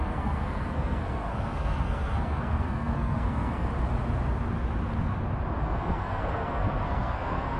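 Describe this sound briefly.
Steady road traffic noise of cars passing on a busy avenue.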